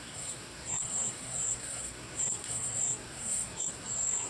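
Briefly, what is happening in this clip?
Northern cardinal nestlings begging for food: rapid, very high-pitched peeps in irregular runs.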